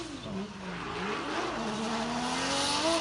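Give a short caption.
Nissan RPS13 drift car sliding through a corner, its engine revving up and down with the rear tyres squealing.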